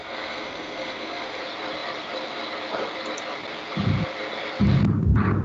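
Open-microphone room noise on a video call: a steady faint hiss with a light hum. Low muffled bumps come about three and a half seconds in and again near the end.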